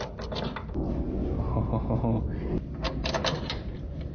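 Metal clicks and light knocks from an axle's outer CV joint being lined up with the wheel hub while the wheel is turned by hand, with a cluster of clicks about three seconds in.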